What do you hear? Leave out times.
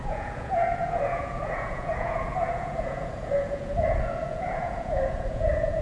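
A pack of deer hounds baying on a chase, several dogs giving long, overlapping, wavering bays at once.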